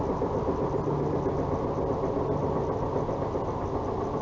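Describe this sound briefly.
A machine runs steadily, giving a low hum with a fast, even pulse.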